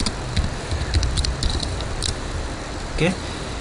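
Computer keyboard keys clicking as a password is typed, a handful of short sharp keystrokes over a low steady hum.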